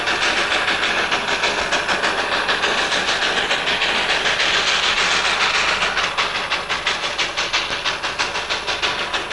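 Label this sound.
steam train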